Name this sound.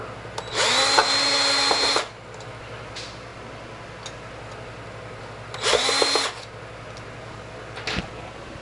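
drill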